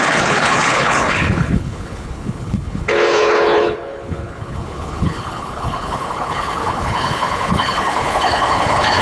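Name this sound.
train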